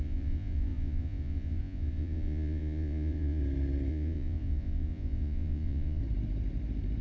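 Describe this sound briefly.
Sport motorcycle engine running at low speed, with wind rumbling over the microphone.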